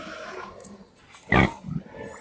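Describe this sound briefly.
A pig grunting as it drinks from a plastic water pipe.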